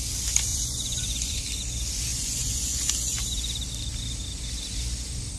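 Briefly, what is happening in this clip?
Insects chirping in a steady, pulsing trill, with occasional sharp clicks and knocks.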